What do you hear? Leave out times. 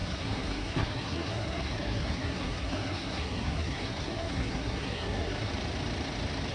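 Steady city street traffic.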